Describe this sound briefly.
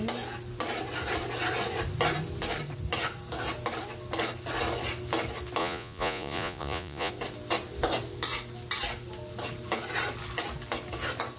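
Eggs sizzling in margarine in an aluminium wok while a metal spatula scrapes and clacks against the pan in quick, irregular strokes, stirring them into scrambled egg.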